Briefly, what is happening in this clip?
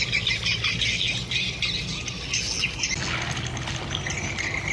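A steady chorus of birds chirping and squawking.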